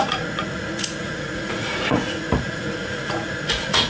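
Carrot slices dropped by hand into a non-stick frying pan of oil, making a few separate light knocks against the pan.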